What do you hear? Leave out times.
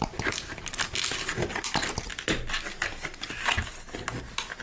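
Irregular crinkling and rustling of packaging and board-game components being handled, with small taps and clicks.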